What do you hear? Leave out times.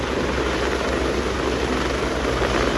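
Bell 430 helicopter running close by, hovering low over a helipad. Its main rotor and turbines make a steady, unbroken beat and rush.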